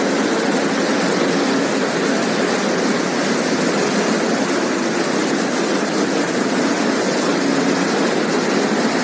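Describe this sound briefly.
Fast mountain river rushing over boulders in white-water rapids: a steady, unbroken rush of water at an even level.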